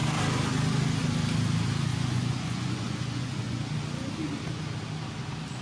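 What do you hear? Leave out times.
A motor vehicle passing.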